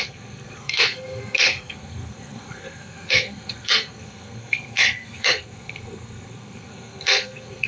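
About eight sharp clicks in a small tiled room, several in quick pairs about half a second apart.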